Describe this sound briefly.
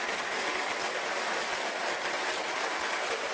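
Automatic wall-plastering machine running as its carriage climbs the mast and its trowel plate spreads mortar onto a brick wall.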